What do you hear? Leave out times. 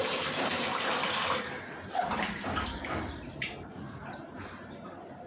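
Tap water running into a steel bowl as cut rohu fish pieces are washed by hand.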